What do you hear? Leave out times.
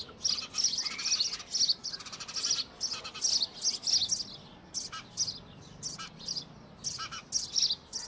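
Sparrows chirping at a nest box.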